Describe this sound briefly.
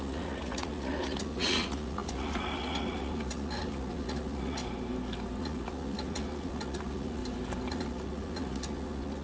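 Pot of greens simmering in water, giving faint scattered ticks and pops over a steady low hum.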